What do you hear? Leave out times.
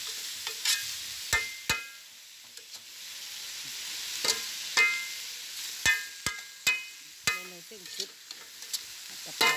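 Pork and holy basil sizzling in a wok while a metal spatula scrapes and stirs. About a dozen sharp metal clanks ring briefly as the spatula strikes the wok.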